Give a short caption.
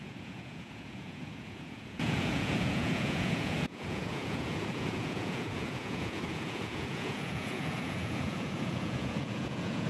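Water pouring over a river weir and rushing through rocky rapids: a steady rush of white water.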